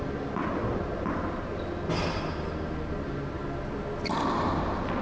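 Tennis racket striking the ball on a serve about four seconds in: a sharp pop that echoes in the hall. Two faint knocks come in the first second and a half.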